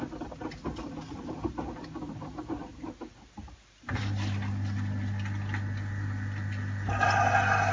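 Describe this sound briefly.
LG TurboWash front-loading washing machine tumbling a cotton load in sudsy water during its cool-down stage: the drum motor hums steadily under the pattering of water and clothes.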